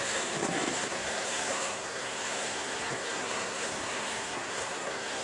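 Storm-driven surf breaking on a rough sea together with strong wind, a steady rush of noise, with wind buffeting the microphone.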